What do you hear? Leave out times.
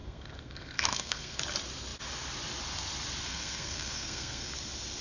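Raisins dropped into hot oil in a perforated frying basket.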